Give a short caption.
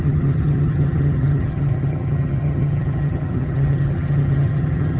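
Light aircraft's engine and propeller running steadily in level flight: a constant loud hum with several fixed tones.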